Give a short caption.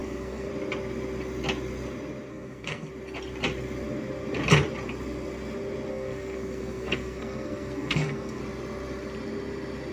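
Komatsu PC75UU mini excavator's diesel engine and hydraulics running with a steady hum while it digs, broken by irregular sharp clanks and knocks from the bucket and arm working through dirt and stones.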